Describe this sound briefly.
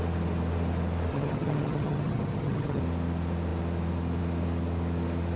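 Ultralight aircraft engine and propeller droning steadily in cruise flight, with wind rushing over the open cockpit.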